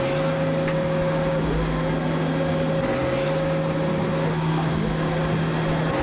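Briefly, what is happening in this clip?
Simulated CNC milling machine sound from virtual-machine software running a program in auto mode.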